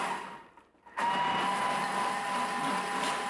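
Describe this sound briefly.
Thermomix TM6 running its pre-wash cleaning cycle: a steady motor whine over a hum.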